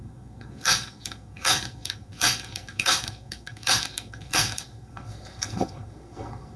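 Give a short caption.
About fifteen sharp metallic snaps of a spring-loaded punch fired against the steel pivot rivet of a vent window, in three bursts, trying to drive out the rivet whose end has been ground off.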